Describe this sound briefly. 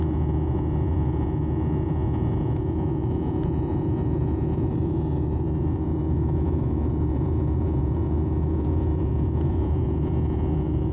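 Steady drone of a jet airliner's turbofan engines and rushing air, heard inside the cabin at a window seat beside the engine, with a low hum running through it.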